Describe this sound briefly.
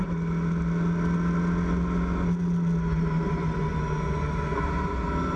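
Onboard sound of a Locost race car's engine running hard at high revs.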